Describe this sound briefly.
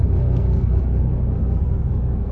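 Car engine running, heard from inside the cabin.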